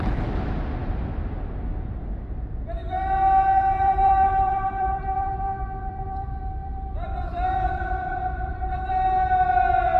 Jacob Lines, Karachi, Pakistan - Military salute at the tomb of Muhammad Ali Jinnah
Recording of the daily military salute at the Muhammad Ali Jinnah tomb, otherwise known as Mazar-e-Quaid. Muhammad Ali Jinnah was the founder of Pakistan.
13 October 2015, 15:00